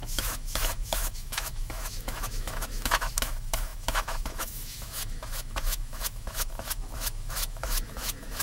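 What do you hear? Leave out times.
Small paintbrush dabbing and stroking watercolour onto a paper journal page in many short, quick strokes.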